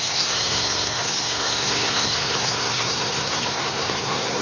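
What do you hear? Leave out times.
Marinated fish pieces deep-frying in hot oil in a pan.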